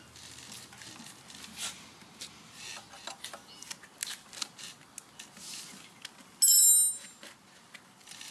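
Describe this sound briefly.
Sandpaper being pressed and worked around a floor drum sander's drum and wedged into the drum's slot: scattered crackles, rustles and small clicks.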